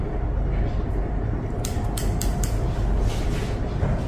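Barber's scissors snipping through wet hair, a quick run of about four crisp snips around two seconds in, then a softer one.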